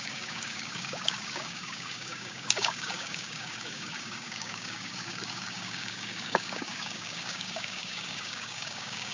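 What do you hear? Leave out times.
Koi pond fountain running: a steady trickle and splash of water falling into the pond. A few brief clicks stand out at scattered moments.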